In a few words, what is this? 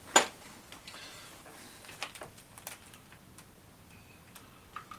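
hand tools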